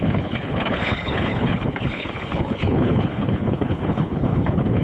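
Wind buffeting the microphone and water rushing along the hull of a heeled sailing yacht under way in rough water: a loud, steady, rough rushing noise.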